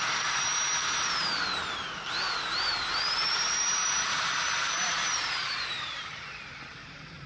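KPT 13 mm electric drill's motor on a test run with freshly fitted bearings, a high whine. Its speed sags around two seconds in, blips up twice, picks back up, then winds down near the end.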